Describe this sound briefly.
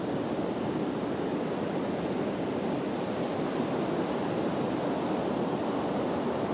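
Steady roar of sea surf breaking on a beach.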